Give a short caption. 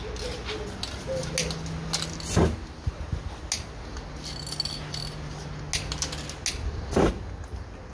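Spray-paint cans and a hand tool being handled on a worktable.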